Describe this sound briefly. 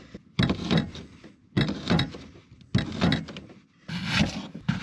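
Knife chopping onion and peppers on a cutting board.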